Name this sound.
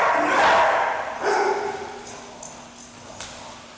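dog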